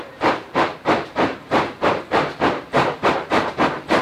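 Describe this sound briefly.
GWR 5700 class pannier tank steam locomotive No. 5786, an 0-6-0T, working a train away under power.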